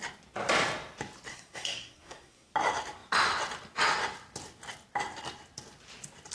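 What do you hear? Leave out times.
Stone pestle (ulekan) grinding wet chili paste in a stone mortar (cobek).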